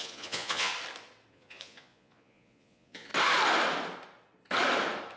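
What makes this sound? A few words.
blender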